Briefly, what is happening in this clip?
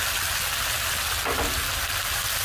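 Sliced bell peppers and onions sizzling in oil in a cast iron wok heated to about 400 °F over charcoal.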